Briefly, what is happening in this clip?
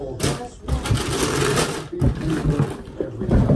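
Paper rustling and crinkling as it is handled, with scattered clicks.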